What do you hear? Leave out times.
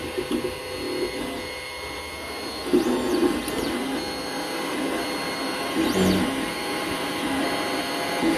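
Creality CR-X 3D printer printing in PLA: its stepper motors whir in short changing tones as the print head moves, over a steady fan hum.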